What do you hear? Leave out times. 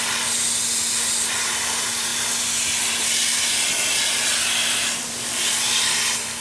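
Steady hiss of a water jet from a spray wand striking a Polaris RZR's radiator fins, rinsing the radiator through the front grille.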